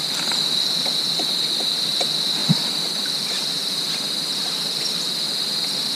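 A steady, high-pitched insect chorus, crickets or similar, buzzing without a break. A single sharp knock sounds about two and a half seconds in.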